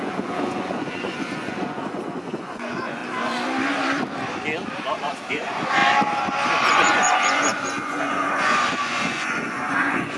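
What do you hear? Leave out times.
Racing cars' engines running hard as they lap the circuit, the engine note rising and falling.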